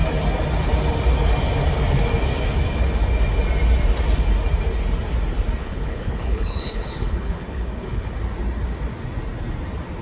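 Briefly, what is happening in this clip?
Washington Metro train running in through the tunnel and braking to a stop at the platform.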